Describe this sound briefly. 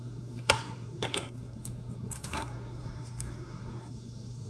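Kitchen food-preparation sounds from making kkakdugi (cubed radish kimchi).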